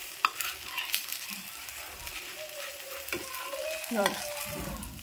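Wheat-flour dosa frying on a hot oiled non-stick tawa, a low sizzle with a few light scrapes as a spatula is worked under it. Near the end it is flipped, and the sizzle jumps suddenly louder as the raw side lands on the hot oil.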